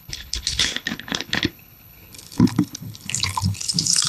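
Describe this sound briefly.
Cola poured from a plastic bottle over ice into a glass mug.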